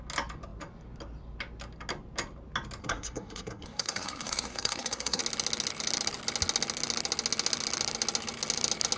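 Hand ratchet clicking as it runs a handlebar riser bolt up into the triple tree: scattered single clicks at first, then, about three and a half seconds in, a fast, steady run of clicking as the ratchet is swung quickly back and forth.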